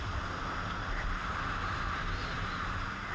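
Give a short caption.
Personal watercraft engine running at speed, with wind buffeting the helmet-cam microphone and water rushing and spraying against the hull.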